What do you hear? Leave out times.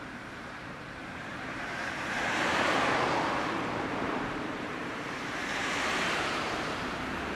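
Road traffic going past.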